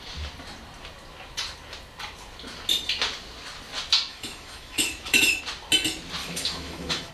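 Metal forks clinking and scraping on ceramic plates of salad: irregular sharp clinks, some ringing briefly, busiest and loudest between about five and six and a half seconds in.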